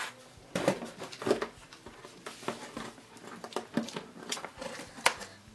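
Cardboard packaging being handled: a box lid and inner cardboard tray scraping, rustling and knocking irregularly as hands work at the twist ties holding the contents.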